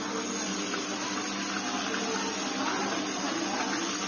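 Potatoes and tomatoes cooking in oil in a kadhai on a gas stove, giving a steady sizzling hiss.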